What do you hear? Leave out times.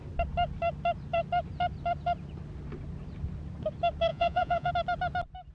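Birds calling.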